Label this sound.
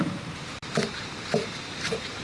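knife chopping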